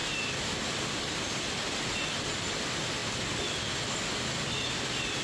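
Heavy rain falling steadily on forest leaves and a paved road, an even hiss, with a few faint short high chirps now and then.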